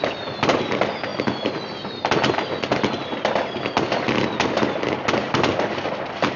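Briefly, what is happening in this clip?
Dense, continuous fireworks: constant bangs and crackles from many rockets and firecrackers going off across a city, with overhead shells bursting.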